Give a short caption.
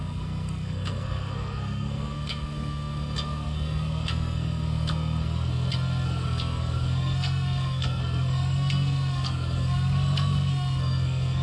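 Rock-crawling 3rd gen Toyota 4Runner on one-ton axles working its way up a ledge: the engine runs steadily under load.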